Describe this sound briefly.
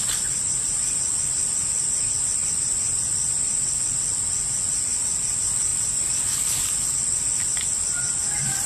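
Insects calling in a steady, high-pitched chorus, a continuous shrill drone with a fast pulsing edge.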